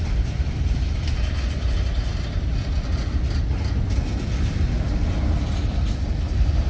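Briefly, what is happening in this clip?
A CSX manifest freight train's covered hopper cars rolling past, a steady rumble of steel wheels on rail.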